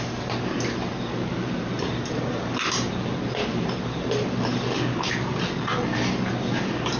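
Crisp panipuri shell being eaten close to the microphone: a sharp double crack about two and a half seconds in as it is bitten, then a few softer scattered crunches of chewing.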